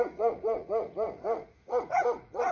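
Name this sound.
dog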